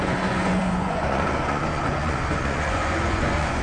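Diesel semi-truck pulling a loaded tanker trailer, its engine running loud and steady as it drives past.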